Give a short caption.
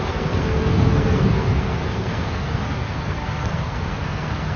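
Steady rain.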